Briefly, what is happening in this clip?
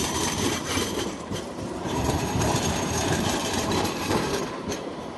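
Alstom Citadis light rail tram passing close by at low speed on street track, its wheels running over the rails in waves of noise with short lulls. A thin, steady, high-pitched squeal from the wheels runs through much of it.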